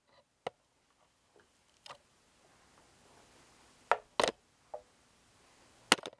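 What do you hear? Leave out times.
Irregular sharp knocks and clicks with some rustling between them.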